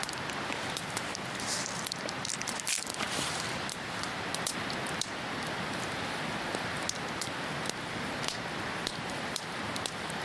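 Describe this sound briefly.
Wood campfire burning.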